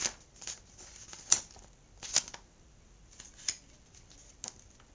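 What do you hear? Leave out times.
Paper and packaging being handled.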